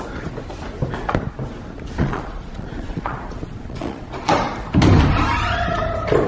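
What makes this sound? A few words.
footsteps and door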